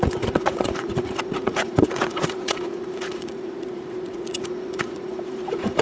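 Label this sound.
wood stove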